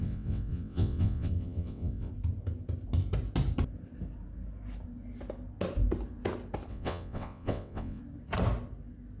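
Soft pats and taps of hands pressing and spreading pizza dough on a wooden board, then handling it into a metal pizza pan, with one louder thump about eight seconds in.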